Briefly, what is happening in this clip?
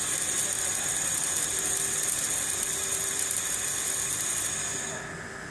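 Wire-cut EDM machine running a cut, with coolant flowing over the workpiece: a steady hiss over a low steady hum.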